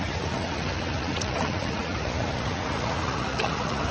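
Steady rush of water flowing through a stone-lined trout pond channel, an even hiss with a few faint ticks.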